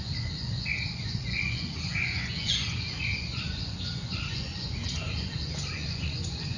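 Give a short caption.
Steady high insect trill, with many short bird chirps and several sharp falling whistles scattered throughout, over a low steady rumble of background noise.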